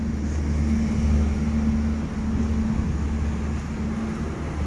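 A steady low engine drone with a humming tone that stops about four seconds in.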